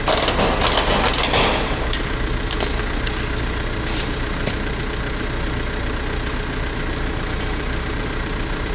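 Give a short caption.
Mitsubishi Fuso Canter truck's diesel engine idling, left running after a radiator replacement to bleed air from the cooling system.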